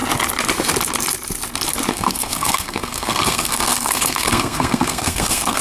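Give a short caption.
Clear plastic bags and a cardboard toy box being handled and pulled open, with a steady run of irregular crinkles and sharp crackles.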